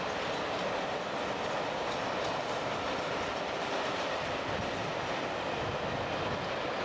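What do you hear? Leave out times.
A long freight train's wagons rolling past on the rails, a loud, steady rolling noise of wheels on track that holds evenly as the string of wagons goes by.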